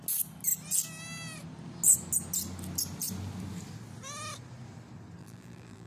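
A cat meowing twice, once about half a second in and again around four seconds in, among a scatter of short sharp clicks. A low steady hum runs underneath.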